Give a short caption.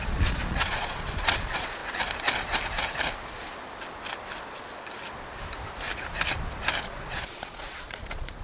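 Ferrocerium rod being struck with a scraper: a series of sharp, quick scraping strokes throwing sparks onto birch-bark tinder to light a fire.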